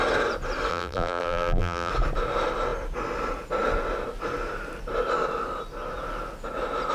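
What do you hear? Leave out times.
A man breathing hard after a fright: quick, shaky breaths that grow slower and further apart.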